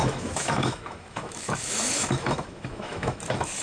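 A sailboat's cockpit winch clicking and knocking irregularly as a line is worked on it.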